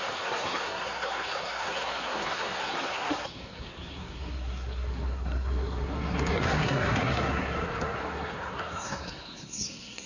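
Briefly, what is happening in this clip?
Vydrica brook rushing steadily over a small weir, heard through several cuts. Later something swells past with a low hum and fades.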